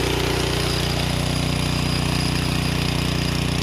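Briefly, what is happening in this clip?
Craftsman snowblower engine running steadily at an even pitch.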